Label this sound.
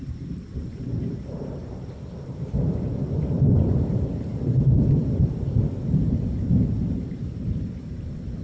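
thunder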